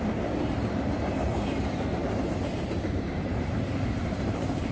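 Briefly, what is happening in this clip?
Freight train cars rolling past, their wheels clacking over the rail joints in a steady rumble.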